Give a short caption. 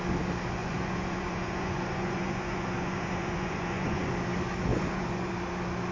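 Steady low drone of a large ship's engines and machinery.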